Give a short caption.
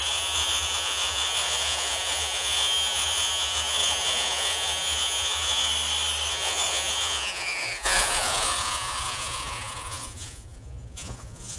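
Porter Cable dual-action polisher with a finishing pad running at a steady speed, polishing out swirls in car paint.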